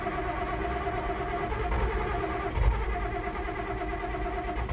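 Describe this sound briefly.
Massey Ferguson 1135 tractor's six-cylinder diesel engine idling steadily.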